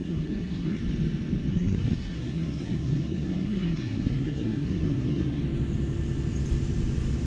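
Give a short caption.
Tractors and onion harvesting machinery running in a field, a steady engine rumble with wind buffeting the microphone.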